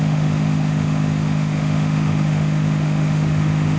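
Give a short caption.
Sears Roper GT18 garden tractor's 18 hp Briggs & Stratton horizontal twin running at a steady speed, driving a 42-inch shaft-driven snowblower through deep snow. The engine note holds even throughout, under a constant rushing of the blower and thrown snow.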